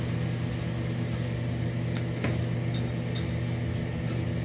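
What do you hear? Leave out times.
A few faint clicks and taps of a carbon-fibre quadcopter frame and a hex driver being handled as the frame is screwed together, over a steady low hum.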